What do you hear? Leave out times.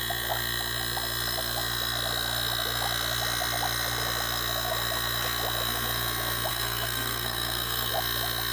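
Pressurised gas bubbling out of a hose submerged in a bucket of water as a refrigerator's sealed system is purged after a 141B flush, over a steady machine hum.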